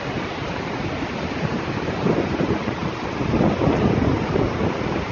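Heavy rain falling steadily, with louder low rumbling swells about two seconds in and again from about three and a half to four and a half seconds.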